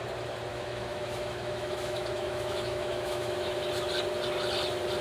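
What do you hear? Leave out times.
Colormaq 15 kg top-load washing machine in its intermediate spin, the basket spinning with a steady hum of two held tones.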